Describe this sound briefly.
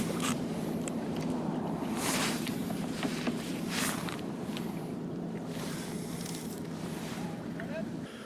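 A motorboat passing close by.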